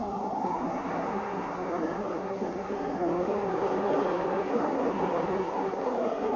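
Rolls-Royce Cullinan prototype's twin-turbo V12 engine running as the SUV drives across snow, heard from a distance; the sound swells a little about halfway through.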